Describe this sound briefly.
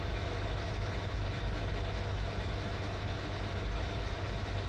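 Steady low hum under constant background noise, with no distinct events.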